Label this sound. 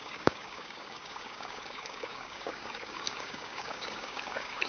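brook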